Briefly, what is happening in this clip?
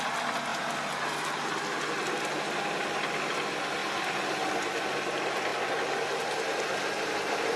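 Diesel tractor engine running steadily under load as it drags a rear drive harrow through a flooded rice paddy, puddling the mud, with a steady noisy hiss over the engine hum.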